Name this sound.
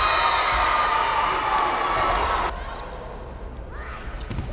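volleyball cheering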